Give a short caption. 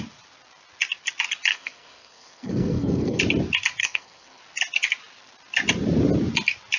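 Typing on a computer keyboard, in short irregular runs of key clicks.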